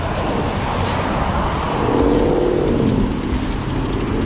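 Steady wind rumble on a moving action camera while riding through traffic, with a humming motor or engine tone that starts about halfway in, drops in pitch, and comes back near the end.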